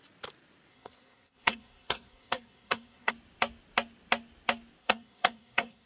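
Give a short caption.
Hand tools working bamboo: four long rasping strokes.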